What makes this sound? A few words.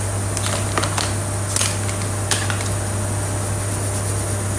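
marker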